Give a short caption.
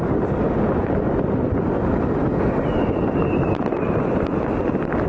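Steady wind rumble on the microphone.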